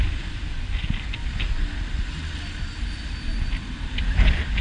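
Street traffic noise by a busy seafront road: a steady low rumble of slow-moving cars, with a few short sharp ticks, most of them near the end.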